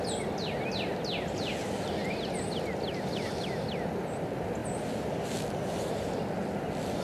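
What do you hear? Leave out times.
Songbirds singing over a steady low rushing outdoor background.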